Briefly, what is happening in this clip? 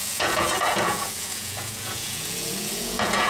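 Egg and tomato stir-fry sizzling in a frying pan on residual heat with the gas off.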